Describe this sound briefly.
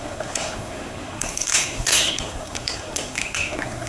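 Blue crabs being pulled apart by hand, with scattered sharp cracks and clicks of shell.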